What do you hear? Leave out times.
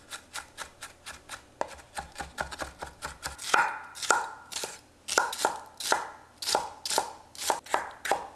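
Chef's knife chopping onion, tomato and raw chicken breast on a wooden cutting board.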